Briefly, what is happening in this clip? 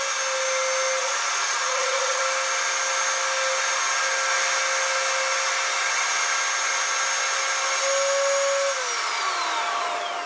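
Table-mounted router spinning up and running at speed with a steady high whine while it routes a shallow groove in an MDF board.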